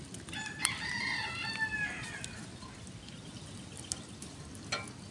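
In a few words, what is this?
rooster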